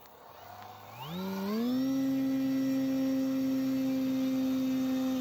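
Electric motor and propeller of a SkyLark RC plane spinning up over about a second to a steady, loud whine, held for a few seconds, then throttled back and winding down near the end: a ground run-up before takeoff.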